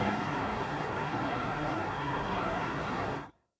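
Steady outdoor background noise with a faint low hum, cut off abruptly into silence shortly before the end.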